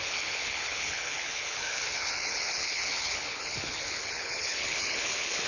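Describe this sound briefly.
Cubes of fatty meat sizzling steadily in a large steel pan over a wood fire, an even frying hiss with occasional faint pops.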